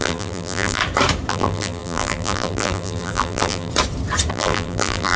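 A deck of tarot cards being shuffled by hand: irregular short flicks and snaps of the cards, several a second.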